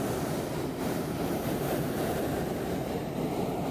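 Hot air balloon's propane burner firing: a loud, steady rushing noise.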